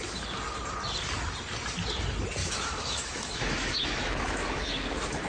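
Footsteps of a walker on an outdoor path, with a few faint bird chirps over a low outdoor rumble.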